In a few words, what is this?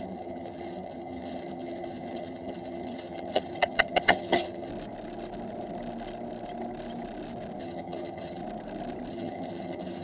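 bicycle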